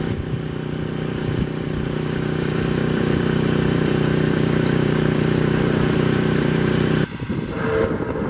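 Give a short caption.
Diesel freight locomotive engines running, a steady droning hum that grows louder as the train approaches.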